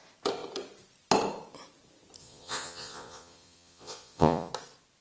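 Kitchen handling noises: about five short, soft knocks and clatters as a stainless steel Thermomix mixing bowl is carried and brought over a plastic funnel and drinking glasses. The loudest comes near the end.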